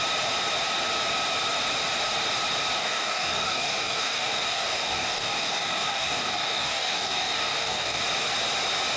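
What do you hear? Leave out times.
F-35A Lightning II running on the ground: a steady whine of several high tones over an even hiss, holding constant without spooling up or down.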